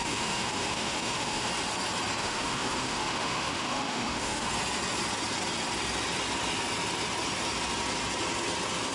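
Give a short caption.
Sawmill band saw running and cutting through a block of teak.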